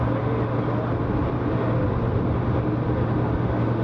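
A 1920s CPH 'Tin Hare' railmotor's diesel engine running steadily with a low drone as the railcar travels along the line, under a rush of wind and running noise at the open window.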